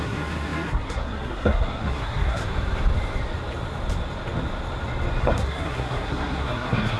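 A vehicle engine running with a steady low rumble, with a few light knocks.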